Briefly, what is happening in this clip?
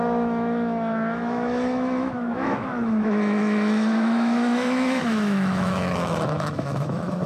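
Rally car engine running hard at high revs, its pitch wavering slightly with the throttle.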